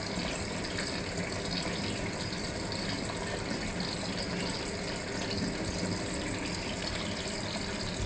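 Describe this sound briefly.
Vintage Candy 133 front-loading washing machine during a rinse: faint, steady trickling and sloshing of rinse water in the turning drum.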